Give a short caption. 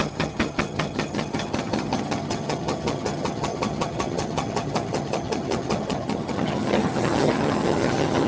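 Indeco HP 12000 hydraulic breaker on an excavator, pounding rock in rapid, evenly repeating blows.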